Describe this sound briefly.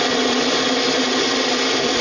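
Homemade turbojet built from a Warner-Ishi IHI turbocharger, running on gaseous propane.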